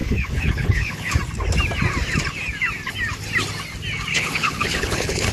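A flock of Cornish Cross meat chickens calling, many short high-pitched cheeps overlapping without a break.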